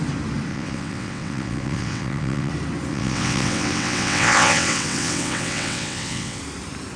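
FPV quadcopter's motors and propellers spinning up for lift-off: a low hum rises into a louder whine and rush of air about three to four and a half seconds in, then eases as the quad flies off.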